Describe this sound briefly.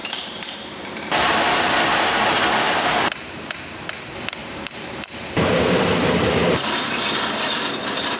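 Workshop sounds from chisel making, cut together in quick succession: stretches of steady machine noise from metal turning and grinding alternate with runs of sharp hammer knocks and clicks on steel.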